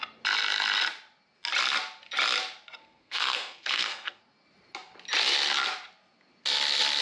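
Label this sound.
electric ratchet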